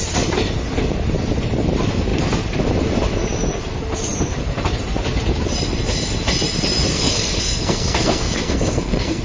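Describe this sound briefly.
Passenger train coach running on the track.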